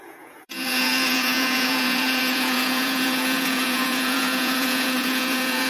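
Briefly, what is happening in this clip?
Electric kitchen mixer grinder with a small stainless-steel jar, held down by hand, running at full speed.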